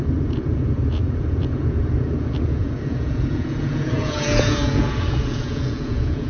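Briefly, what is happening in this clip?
Car engine and tyre noise heard from inside a moving car: a steady low rumble.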